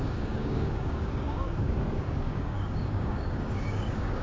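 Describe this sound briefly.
Motor scooter engine running while riding, under heavy wind rumble on the helmet-camera microphone: a steady, unbroken low noise.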